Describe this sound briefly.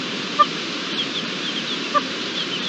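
Red-legged partridge hen and chicks calling.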